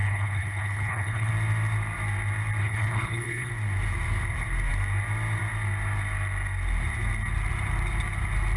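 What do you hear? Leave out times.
Turbocharged engine of a 2017 Polaris RZR Turbo side-by-side running hard under way, its note rising and falling with the throttle.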